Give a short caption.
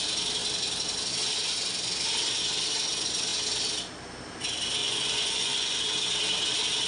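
A small gouge making push cuts on a spinning Bradford pear bowl blank on a wood lathe: a steady, loud hiss of shavings peeling off the wood.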